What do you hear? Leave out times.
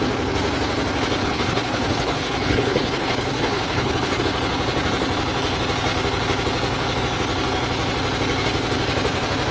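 Fishing boat's engine running steadily, an even low hum with noise above it.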